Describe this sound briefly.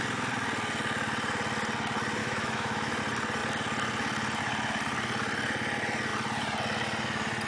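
Sport quad (ATV) engine running at a steady speed.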